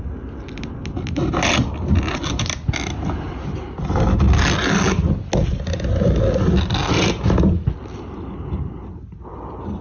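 Scraping and rubbing from handling a borescope inspection camera and working its cable through a small hole in a drywall ceiling, in irregular bursts that come and go, loudest in the middle.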